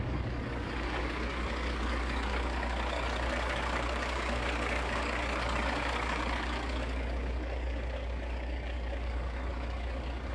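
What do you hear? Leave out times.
Kenworth T800 truck's Caterpillar diesel engine idling steadily at operating temperature, a low even rumble.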